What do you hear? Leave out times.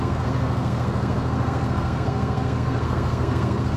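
Tractor engine running steadily.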